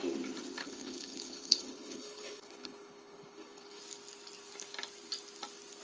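Prawn cutlets shallow-frying in hot oil in a pan: a faint, even sizzle with scattered small crackles, growing quieter after the first couple of seconds.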